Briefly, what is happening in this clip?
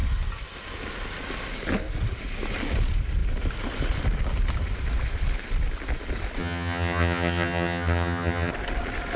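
Wind buffeting a chest-mounted action camera's microphone as a mountain bike rides fast down a leaf-covered dirt trail, with tyre noise over leaves and dirt and occasional knocks from the bike rattling over bumps.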